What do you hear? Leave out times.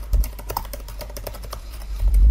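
Typing on a computer keyboard: scattered keystroke clicks as a web address is entered.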